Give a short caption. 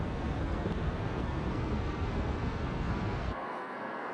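The Lower Falls of the Yellowstone River, a steady heavy rush of falling water with a strong low rumble, heard close to the brink of the falls.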